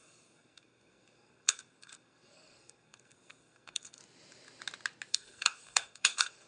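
Plastic clicks and snaps of a disposable Fujifilm camera's casing being pried apart by hand and with a screwdriver. There is a single click almost two seconds in, then a quick run of sharp clicks in the second half.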